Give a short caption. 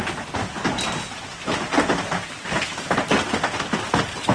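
Large hailstones pelting down in a heavy hailstorm: a dense, unbroken clatter of irregular sharp impacts over the steady hiss of rain.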